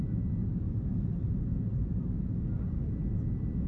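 Steady airliner cabin noise aboard an Airbus A380: an even low rumble of airflow and engines, with a faint steady high whine above it.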